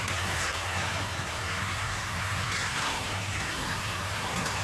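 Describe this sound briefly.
Raw mutton pieces sizzling in hot oil in a kadhai while a spatula stirs them, with a few short scrapes and clicks of the spatula against the pan over a steady low hum.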